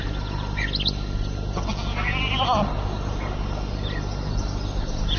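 A sheep bleating once, faintly, about two and a half seconds in, with faint short bird chirps before it.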